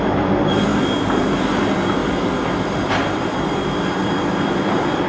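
Single-arbor multi-blade circular saw (multi-rip saw) running steadily while ripping thick plywood into strips. From about half a second in, a high whine and hiss join the steady machine hum and fade out shortly before the end.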